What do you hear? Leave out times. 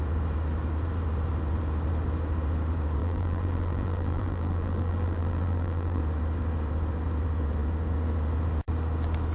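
Cummins inline-six turbo diesel in a Dodge Ram pickup, heard from inside the cab while cruising steadily at about 1,500 rpm and 50 mph with road noise. The engine is still warming up.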